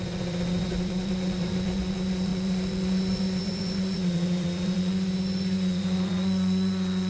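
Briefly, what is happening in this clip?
SK450 quadcopter's electric motors and propellers heard from on board: a loud steady hum with a high whine above it.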